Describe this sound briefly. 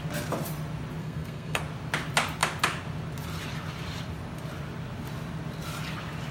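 Metal kitchen utensils clinking against metal.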